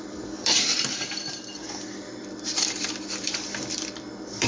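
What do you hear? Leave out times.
Wooden spoon scooping crumbly butter brickle from a glass bowl and scattering it over a pie filling: a rustle of crumbs.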